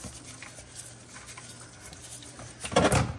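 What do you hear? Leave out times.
Handling noise under a car during an oil drain: mostly quiet.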